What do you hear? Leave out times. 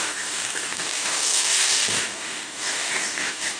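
A cat's fur brushing and rubbing right against the camera microphone: repeated soft swishing rustles with a few soft thumps and small clicks.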